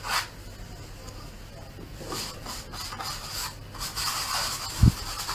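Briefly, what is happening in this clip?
Paintbrush strokes of oil paint rubbing and scratching across canvas in short, intermittent bursts.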